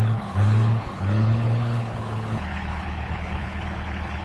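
Cummins diesel in a lifted Ford pickup, running through a 5-inch exhaust to an axle dump. It revs hard in three bursts as the truck spins in the snow. About two and a half seconds in, the sound cuts to a steady, rhythmic diesel idle.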